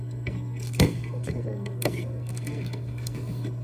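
Small metal clicks as a bit and socket are fitted into a Husky 15-in-1 multi-bit nut driver: a sharp click about a second in, a lighter one near two seconds and a few faint ticks, over a steady low hum.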